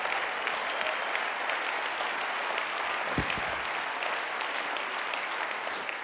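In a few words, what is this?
audience applause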